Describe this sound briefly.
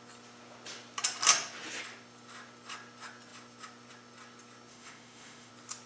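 Hand work on a Land Rover Defender front hub.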